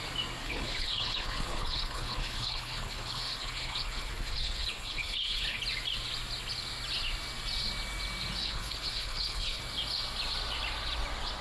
文正國小站, Fanshucuo, Shuilin Township - Small village in the morning
bus station, Small village in the morning, traffic sound, birds sound
Binaural recordings, Sony PCM D100+ Soundman OKM II